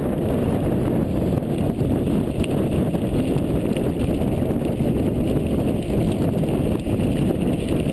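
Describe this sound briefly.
Mountain bike rolling on a gravel track: tyres on loose stones, with a few clicks and rattles from the bike.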